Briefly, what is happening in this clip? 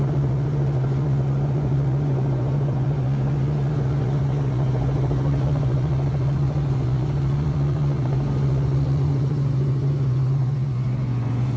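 Steady engine and rotor drone of a light helicopter, heard from inside the cabin, running through the landing and on the ground.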